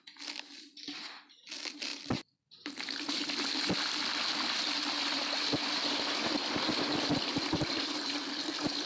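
Dry brown dirt pressed and crumbled by hand in a plastic tub, with short crunchy knocks and rustles. After a brief break, about three seconds in, a thick stream of water pours steadily onto the dirt, splashing and bubbling as the tub fills.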